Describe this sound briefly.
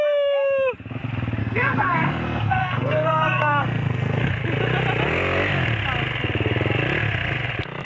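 Off-road motorcycle engines revving hard in repeated rising and falling throttle bursts as riders struggle up a steep hill climb.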